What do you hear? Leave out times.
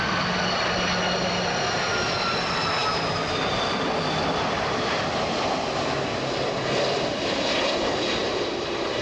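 Airbus A330 airliner's twin jet engines whining as it flies low overhead on final approach.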